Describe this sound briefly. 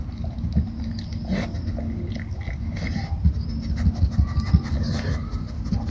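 A Labrador licking and chewing leftover crumbs off paving stones: irregular, quick wet mouth clicks and smacks.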